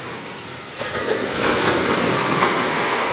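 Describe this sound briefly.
Small waves breaking and washing up a pebbly beach.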